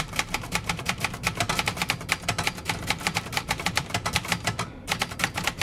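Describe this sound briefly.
Brother 200 manual typewriter being typed on: a fast, even run of key strikes, the typebars hitting the platen one after another.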